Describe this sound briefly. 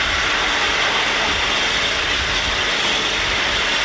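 McCloud River Railroad #19, a 2-8-2 steam locomotive, standing with a steady hiss of escaping steam, some of it from its cylinders.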